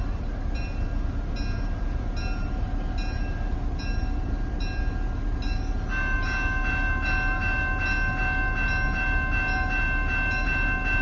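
A moving train running on rails: a steady rumble with regular clicks of the wheels over rail joints. A steady high-pitched tone joins about six seconds in and holds.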